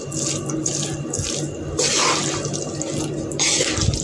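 Wooden spoon stirring and scraping cooked rice and diced vegetables around a nonstick frying pan: a rustling, wet-sounding mix with two sharper scrapes, about two seconds in and about three and a half seconds in.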